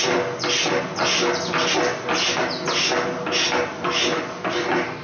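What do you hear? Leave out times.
Homemade air compressor head, a motorcycle cylinder and piston on a motorcycle crankshaft, being turned over slowly.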